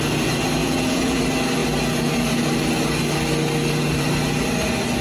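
Steady hum of running shop machinery, several low tones over an even hiss, with the lowest tone dropping out about four and a half seconds in.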